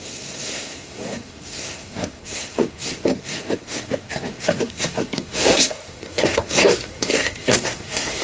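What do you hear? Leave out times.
Slime being kneaded, squeezed and stretched by hand, with sticky crackling pops and tearing sounds.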